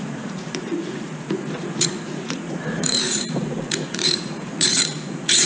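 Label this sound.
ratchet wrench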